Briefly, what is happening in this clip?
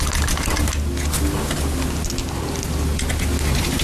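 Irregular small clicks and ticks of a screwdriver working screws into a gimbal's adjustment plate, with a steady low hum underneath.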